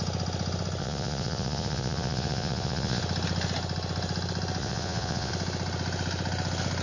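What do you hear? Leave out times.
BCS walk-behind reaper binder's engine running steadily as the machine cuts and binds wheat, growing louder as it comes closer.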